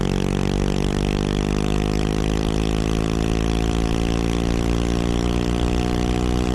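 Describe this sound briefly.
Honda Monkey 125's single-cylinder engine running under way, its note climbing slowly in pitch and dropping sharply several times.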